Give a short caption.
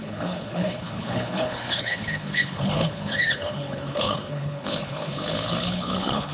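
Quad ATV engine revving and easing off as the four-wheeler rides a wheelie past, with the engine note rising and falling.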